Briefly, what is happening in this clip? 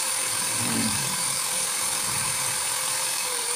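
Electric drill running steadily with a constant whine, spinning a fishing-float body in its chuck while sandpaper is held against it.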